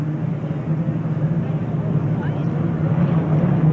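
Unlimited hydroplane racing boats running flat out on the water, a steady engine drone that grows slowly louder.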